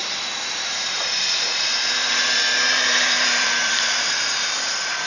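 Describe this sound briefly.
An 800 mm radio-controlled Boeing P-26 Peashooter model flying overhead: its motor and propeller make a steady high-pitched whine.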